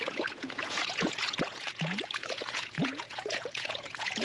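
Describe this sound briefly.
Water sloshing, trickling and splashing in irregular spurts with small gurgling chirps.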